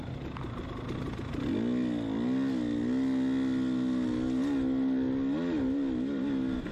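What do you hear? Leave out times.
Enduro dirt bike engine revving up and down under throttle.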